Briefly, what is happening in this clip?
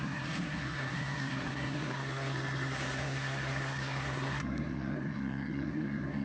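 Car engine idling steadily at one speed.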